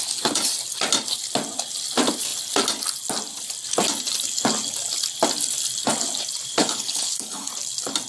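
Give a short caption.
Wooden spoon stirring saag and water in a metal pot.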